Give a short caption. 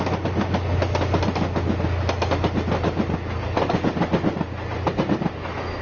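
Train Suite Shiki-shima (JR East E001 series) running past, its wheels clattering over rail joints and station points, with a steady low hum underneath.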